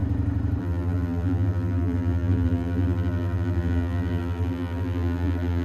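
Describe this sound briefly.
Honda RVF400 NC35's 400 cc V4 engine idling steadily through an aftermarket Penske silencer.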